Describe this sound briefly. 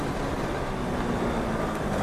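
Yamaha R15 V3's 155 cc single-cylinder engine running under way.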